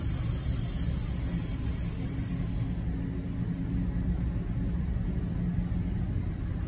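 A long drag on a box-mod vape: a steady airflow hiss with coil sizzle through the atomizer for about three and a half seconds, cutting off suddenly, over a steady low rumble.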